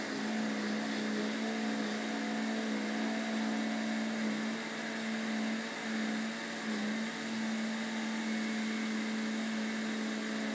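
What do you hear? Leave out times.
Electric countertop blender running at full speed, blending milk and parsley into a cream.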